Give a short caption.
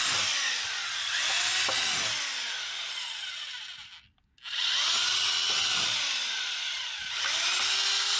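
Corded electric drill boring into the wall of a plastic jerrycan, running in repeated loud runs with the motor pitch rising and falling in each as the bit loads.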